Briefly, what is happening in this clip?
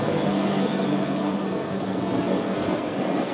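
Steady mechanical din of model vehicles running in an exhibition hall, an engine-like hum with faint steady low tones and no single event standing out.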